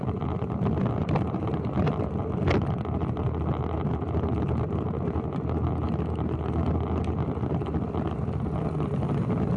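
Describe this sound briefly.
Steady, loud rumble of wind buffeting the microphone of a moving motorbike, mixed with its engine and tyre noise on the wet road, with a couple of brief clicks.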